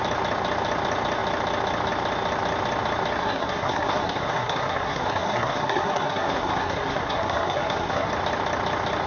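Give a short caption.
Detroit Diesel Series 60 diesel of an MCI D4000 coach, heard from the rear of the bus.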